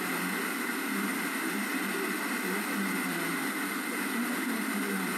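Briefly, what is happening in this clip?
FM tuner tuned to a weak, distant station on 98.7 MHz: steady hiss and static with faint programme audio fading in and out underneath, the sign of a marginal signal received by tropospheric scatter.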